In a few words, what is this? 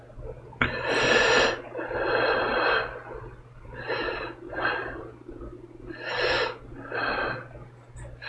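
breathing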